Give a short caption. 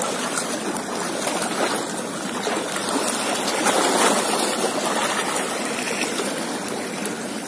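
Steady wash of seawater lapping against the shore, an even rushing with no clear rhythm.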